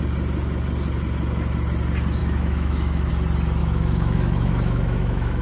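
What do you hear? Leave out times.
Isuzu D-Max pickup's 3.0-litre diesel engine idling steadily.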